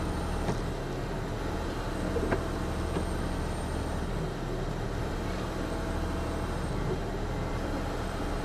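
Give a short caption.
Western Star semi truck's diesel engine running steadily in third gear, heard from inside the cab as it holds back a fully loaded trailer on a long downhill grade.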